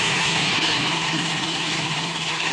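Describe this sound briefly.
Diesel farm tractor engine running steadily at low revs as the tractor moves slowly.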